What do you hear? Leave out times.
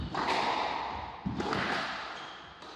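Squash rally.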